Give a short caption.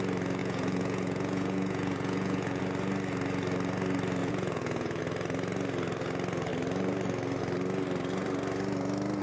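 Cobra MX460 SPC petrol rotary mower's 144cc engine running steadily under load while cutting grass and collecting it into the grass box.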